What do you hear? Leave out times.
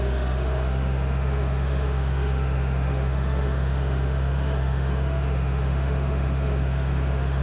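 Kubota tractor's diesel engine running steadily at an even speed as the tractor drives through a wet rice paddy.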